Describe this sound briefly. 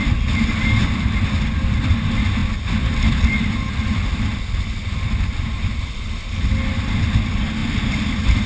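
Wind buffeting the microphone over the steady wash of waves breaking against jetty rocks.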